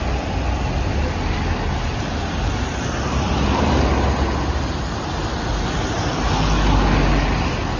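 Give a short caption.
Road traffic on a rain-wet street: cars and a city bus pass one after another, tyres hissing on the wet asphalt over a low engine hum, swelling and fading with each vehicle.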